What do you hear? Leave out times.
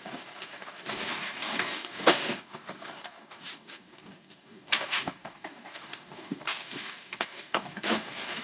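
Irregular rustling and scuffing as dogs trot up a gravel path carrying bags in their mouths, with scattered clicks.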